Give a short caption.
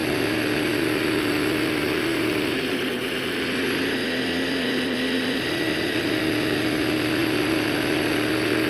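Small gasoline engine of a walk-behind Hudson band sawmill running steadily.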